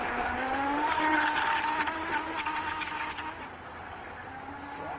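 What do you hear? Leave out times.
Electric RC tunnel boat's motor whining at speed. It gets louder as the boat sweeps close past the shore.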